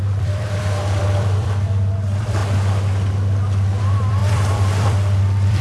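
Seafront ambience: a steady low motor drone over the wash of small waves and wind.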